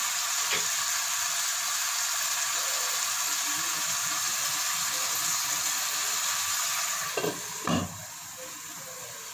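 Chicken pieces sizzling steadily in a nonstick pot. About seven and a half seconds in, a glass lid goes on with a couple of knocks, and the sizzle drops to a quieter, muffled hiss as the pot is covered to cook on a low flame.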